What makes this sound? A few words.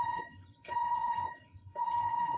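level crossing alarm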